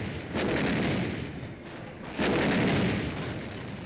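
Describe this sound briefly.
Artillery guns firing a barrage.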